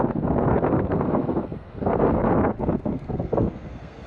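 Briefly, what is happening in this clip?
A Northern passenger multiple-unit train runs past along the platform.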